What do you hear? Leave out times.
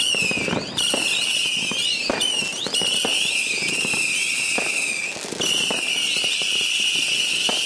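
Helios Feuerwerk 'Screaming Grizzly' 300-shot whistling fireworks cake firing in rapid succession: each shot gives a high, screaming whistle as it climbs, with many whistles overlapping and sharp launch pops and cracks throughout.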